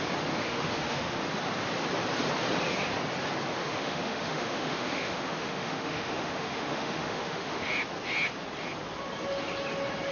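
Steady rush of water with a few short bird calls over it, two of them close together about seven and a half seconds in.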